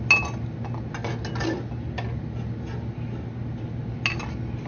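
Metal spoon clinking against a saucepan and a ceramic bowl as boiled eggs are scooped out of their water one at a time: a few separate clinks and knocks, a sharp one about a third of a second in and another near the end, over a low steady hum.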